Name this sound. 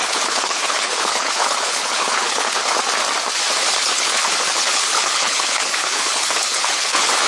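rain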